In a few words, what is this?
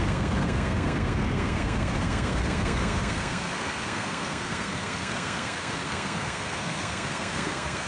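wind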